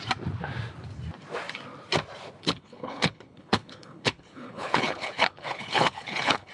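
Small camp shovel digging into soft, loose soil: the blade chops into the ground about twice a second, then scrapes and scoops dirt more quickly towards the end.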